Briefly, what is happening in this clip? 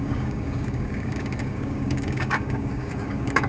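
Steady low hum with a few sharp clicks and knocks of metal parts being handled in an engine bay.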